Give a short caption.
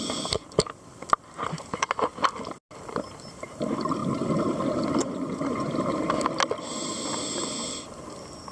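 Scuba diver breathing through a demand regulator.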